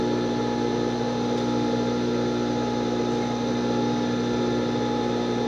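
Steady hum of an industrial overlock machine's motor running idle, with no stitching chatter, while the fabric is lined up by hand.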